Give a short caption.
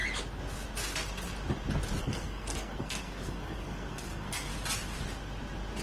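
Small hair clips being picked up and set down on a desktop one at a time: irregular light clicks and taps scattered through, over a low steady background.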